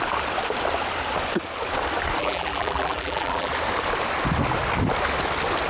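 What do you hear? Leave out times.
Creek water running steadily over a shallow rocky riffle.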